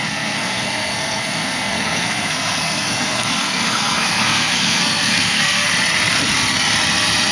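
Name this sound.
moped engine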